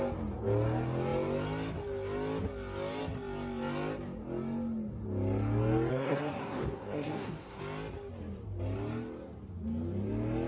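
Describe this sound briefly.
Pickup truck engine revving hard during a smoky burnout, doing donuts with its rear tyres spinning on the asphalt. The revs climb and drop over and over, with a rough tyre screech underneath.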